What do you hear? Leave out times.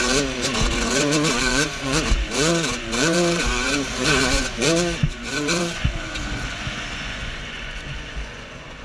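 125cc two-stroke motocross bike's engine revving up and dropping back over and over as the rider works the throttle and gears around the track, with wind noise on the helmet camera.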